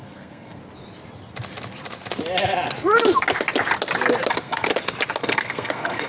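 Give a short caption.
A few people clapping.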